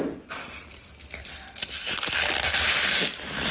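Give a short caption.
Thick freezer frost being scraped and crunched.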